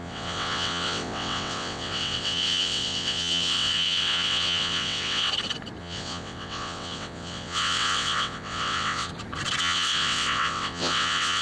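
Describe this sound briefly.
A small fatwood (resin-rich pine) ring being rubbed by hand on a flat abrasive block: scratchy sanding strokes in bouts.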